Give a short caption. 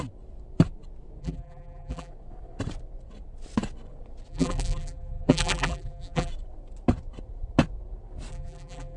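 Hand digging at stone and packed earth.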